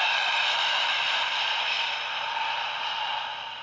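A man's long, slow exhale through an open mouth, a breathy "ha" breath like fogging up a window, fading gradually and ending near the end. It is the out-breath of a paced breathing exercise, in for four, out for eight.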